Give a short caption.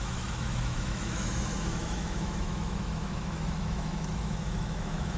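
Steady road noise inside a moving car's cabin: a low engine and tyre rumble with an even hiss above it.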